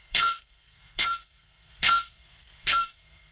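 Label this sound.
metallic clank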